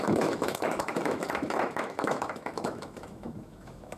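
A small group of people clapping in a small room, dying away after about three seconds.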